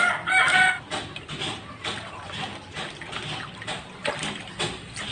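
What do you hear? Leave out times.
Hands swishing and rubbing wild mushrooms in a plastic basin of water, with repeated small splashes and sloshes.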